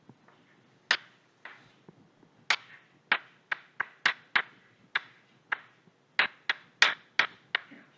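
Chalk on a blackboard as an equation is written: a quick, irregular run of sharp taps with short scratches, sparse at first and then about two to three taps a second.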